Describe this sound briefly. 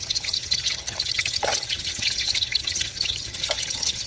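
Whole fish deep-frying in hot oil in a wok: a steady sizzle.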